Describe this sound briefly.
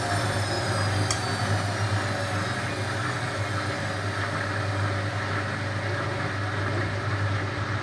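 Hotpoint WF250 front-loading washing machine spinning on its Acrylics program.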